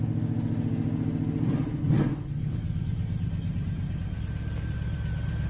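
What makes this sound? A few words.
car engine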